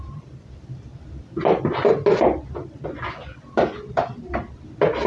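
A kitchen utensil scraping and knocking against a plastic mixing bowl and a metal cake tin as cake batter is scraped out, a run of short, irregular clatters and scrapes starting about a second in.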